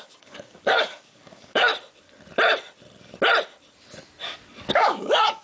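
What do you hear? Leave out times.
Pug barking repeatedly at a knitted hat on the floor, in short runs of two or three barks with brief pauses between them: defensive barking at an object it is wary of.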